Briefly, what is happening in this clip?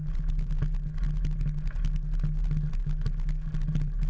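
Mountain bike riding over a dirt trail, heard through a handlebar-mounted camera: a steady low rumble with a constant scatter of small rattles and knocks from the bumps.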